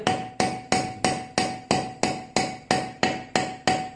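Small hammer tapping on metal over an anvil stake in an even rhythm, about three strikes a second, each strike ringing with a clear metallic tone.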